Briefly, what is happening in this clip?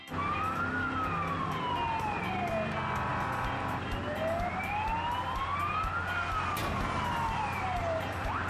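Police car siren wailing in slow rising-and-falling sweeps, two full cycles, over a steady engine drone.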